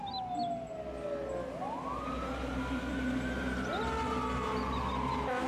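Fire engine sirens wailing as the trucks drive past, the pitch sliding slowly down, sweeping back up and falling off again, with a second siren rising over it about two thirds of the way through. A low rumble of truck engines runs beneath, and it all cuts off suddenly near the end.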